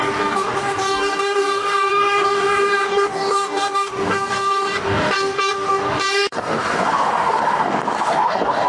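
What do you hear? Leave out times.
Truck air horns blowing in long, held, overlapping chords as semi-trucks drive past in a convoy.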